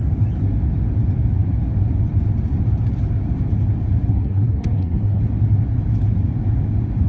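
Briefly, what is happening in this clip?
Steady roar inside the cabin of an Airbus A350-941 climbing after takeoff: Rolls-Royce Trent XWB engine noise and airflow with a deep rumble.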